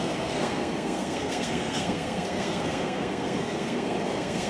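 Subway car running through a tunnel, heard from inside the car: a steady, loud noise of wheels on the rails.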